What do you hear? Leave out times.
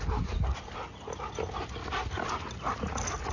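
Giant Schnauzers play-wrestling, panting, with irregular bursts of dog noise as they tussle.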